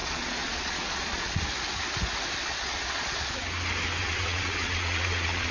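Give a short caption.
Small waterfall cascading over rock ledges into a pool, giving a steady rushing splash.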